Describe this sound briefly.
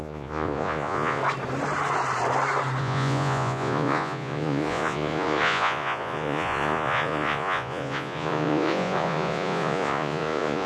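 Sports car engine revving up and down over and over as the car slides in circles on snow.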